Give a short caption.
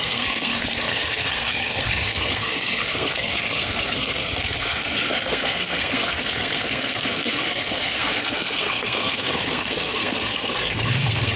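Water running steadily from a garden hose: a constant, unbroken rush.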